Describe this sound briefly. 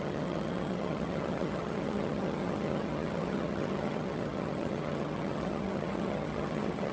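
DE10 diesel-hydraulic locomotive idling at a standstill: a steady diesel engine rumble.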